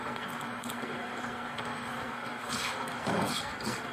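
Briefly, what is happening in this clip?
Spoon and fork clinking and scraping against a plate of food.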